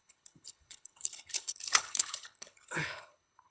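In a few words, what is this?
handling noise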